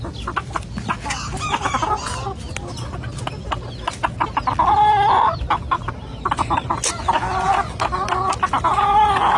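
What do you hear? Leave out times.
Chickens clucking and calling.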